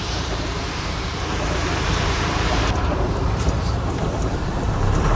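Road traffic on a rain-wet street, heard from inside a waiting vehicle: a steady hiss of tyres on wet asphalt as cars and a motorcycle pass, with a low engine rumble building near the end.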